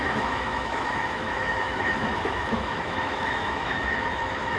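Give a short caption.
JR East E217-series electric train, motor car MoHa E217-31, running steadily.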